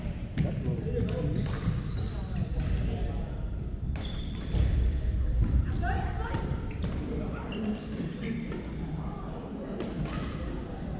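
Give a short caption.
Badminton play in an echoing gym hall: irregular sharp racket strikes on shuttlecocks from the rallies, over a steady background of players' voices across the courts.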